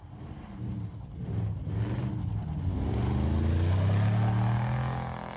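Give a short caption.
Cammed Chevy Silverado pickup's 6.0 V8 revving as the truck spins its tyres through deep snow and passes close.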